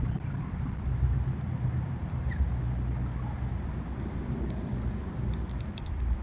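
Steady low outdoor rumble, with a few short, high clicks scattered through the second half.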